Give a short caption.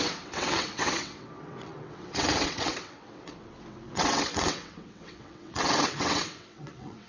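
Pneumatic impact wrench driving a car wheel's lug nuts, fired in many short bursts one after another with a few longer pauses.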